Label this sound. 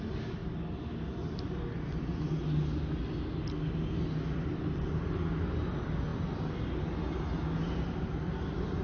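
horn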